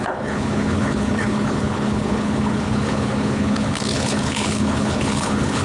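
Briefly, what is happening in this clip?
A large kitchen knife cutting through crisp toasted bread and an egg omelette filling on a wooden cutting board: bouts of crunching and scraping, with knocks of the blade on the board, over a steady low hum.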